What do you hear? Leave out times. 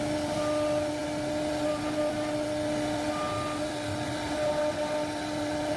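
CNC router spindle whining steadily as its bit cuts grooves into an MDF board, over the hiss of the cut.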